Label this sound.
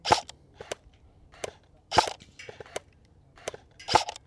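airsoft rifle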